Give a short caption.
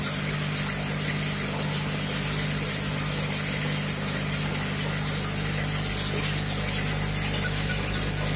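Aquarium pump running steadily: a constant low hum under an even wash of moving water.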